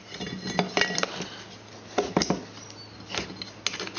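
Several separate clicks and clinks of metal and hard plastic parts knocking together as an angle grinder is put back together by hand, its gear-head housing being fitted onto the motor body.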